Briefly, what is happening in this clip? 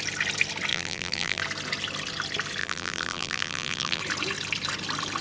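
Small terrarium waterfall trickling steadily over rocks into a pebble pool, with a steady low hum underneath.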